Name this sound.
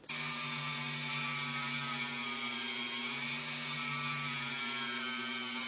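rotary tool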